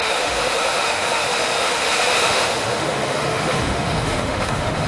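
Jet engine running steadily, a wide rushing noise with a high whine over it. The low rumble grows stronger a little past halfway.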